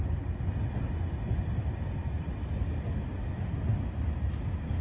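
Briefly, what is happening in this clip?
Long freight train of Talbot-type self-discharging hopper wagons rolling past steadily, the wheels giving a continuous low rumble over the track.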